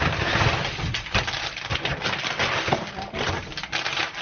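Paper grocery bag rustling and a plastic bag of salad greens crinkling as they are handled and lifted out, close to the microphone; a dense run of crackles and rustles.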